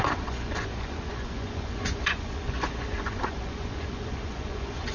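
Small clicks and ticks from handling the metal and plastic parts of a Penn Fathom lever drag fishing reel. A sharp click comes just after the start, then a few lighter ticks, scattered and irregular.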